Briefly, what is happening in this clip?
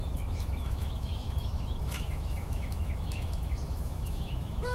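A raven calling.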